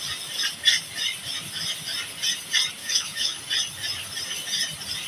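A utensil scraping and clinking against a metal pan while carbonara is stirred over a double boiler (bain-marie), about two to three strokes a second.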